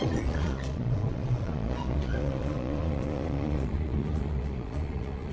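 Passenger train running, heard from inside the carriage: a steady low rumble, with a pair of steady tones for a second or so around the middle.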